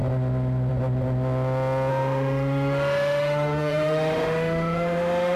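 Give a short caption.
Race car engine heard from onboard in the cockpit, very loud, pulling through a single gear with its pitch rising slowly and steadily.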